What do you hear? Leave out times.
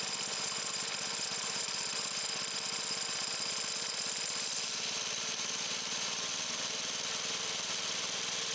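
Small air-cooled single-cylinder go-kart engine running steadily, loud and continuous.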